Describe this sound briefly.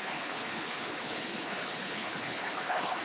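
Steady rush of a waterfall pouring into a pool.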